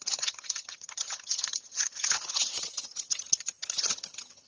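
Foil wrapper of a Magic: The Gathering booster pack being torn open and crinkled as the cards are pulled out of it, a dense crackling that dies away shortly before the end.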